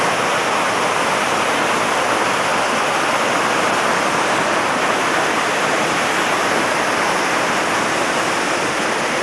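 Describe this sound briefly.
River water rushing over rocks in rapids, a steady, even rush with no break.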